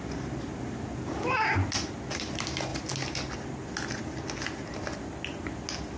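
Siberian cat giving one short, soft meow about one and a half seconds in, begging for a treat, followed by a scatter of light clicks and taps.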